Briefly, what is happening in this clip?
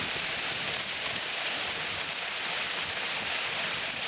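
Hail mixed with rain falling steadily on a courtyard of rubber patio tiles and garden plants: a dense, even hiss of countless small impacts.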